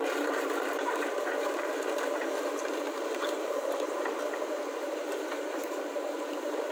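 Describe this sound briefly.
JCB backhoe loader's diesel engine running steadily as the backhoe works.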